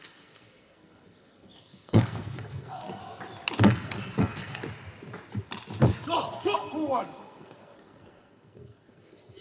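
Table tennis rally: a run of sharp knocks and clicks from the ball striking bats and table over about five seconds, with a voice calling out near the end of it.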